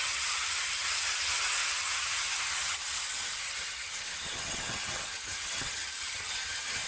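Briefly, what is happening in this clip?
Angle grinder running with an abrasive disc pressed against the edge of a granite countertop, a steady harsh hiss of stone being ground into a bevel.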